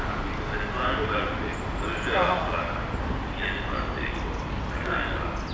Ahlen, Bahnhof, Germany - sound of trains passing...
waiting at the platform...
Kreis Warendorf, Nordrhein-Westfalen, Deutschland